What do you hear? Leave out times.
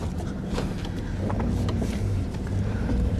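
Chevy van's engine running low and steady as it crawls up a slickrock slope.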